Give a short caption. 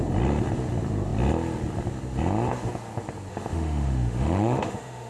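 Chevrolet Cobalt SS Turbo's turbocharged 2.0-litre four-cylinder, heard through a resonator-deleted exhaust with the stock muffler.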